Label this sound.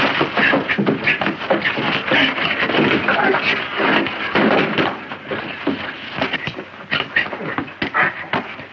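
scuffle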